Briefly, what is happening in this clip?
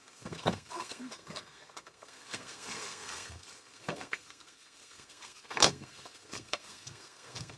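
Plastic bags and tarp sheeting rustling and crinkling in irregular bursts as stored things are handled and shifted.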